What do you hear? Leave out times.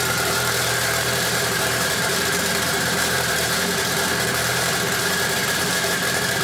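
Freshly rebuilt Mitsubishi 4G63T turbocharged four-cylinder running at a steady idle on its first start after the rebuild. A high whine over the engine note slowly rises in pitch.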